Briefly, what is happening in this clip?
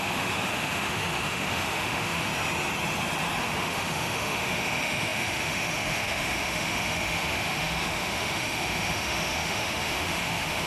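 Steady high whine and rushing noise of an Airbus A321 jet airliner close by.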